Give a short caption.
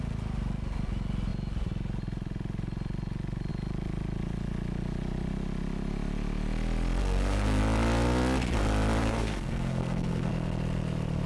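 KTM RC 390's single-cylinder engine running through a replica Kurlapovic aftermarket exhaust, with the mic close to the exhaust.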